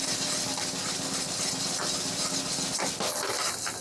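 Seafood pajeon batter sizzling in oiled steel frying pans over gas burners as the pans are swirled. About three seconds in there is a sharp metal clank of a pan against the burner grate, then a few lighter knocks.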